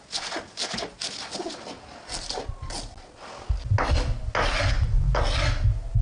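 Chef's knife cutting spring onion on a wooden cutting board: a quick run of light knife taps as it slices, then heavier, faster chopping with a low thudding from about four seconds in, and a few scraping strokes of the blade across the board.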